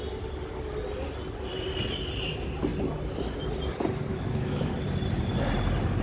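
Kolkata tramcar running on its rails, heard from inside the car: a steady low rumble, with a few sharp knocks from the wheels and track.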